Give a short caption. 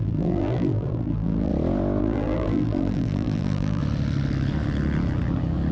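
Motocross bike engine heard from onboard at racing speed, revving hard and shifting, its pitch climbing and dropping again and again.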